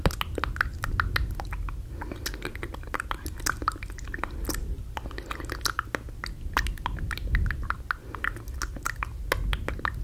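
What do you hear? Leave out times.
Close-miked wet mouth sounds, dense clicks and smacks without words, muffled by hands cupped around a furry-windscreen microphone (the ASMR 'fishbowl effect'), over a low rumble.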